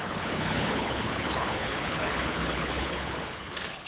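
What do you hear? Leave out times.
Steady outdoor traffic noise.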